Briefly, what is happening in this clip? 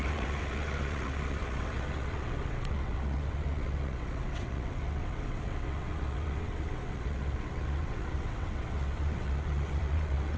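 Fire truck's Cummins diesel engine idling steadily.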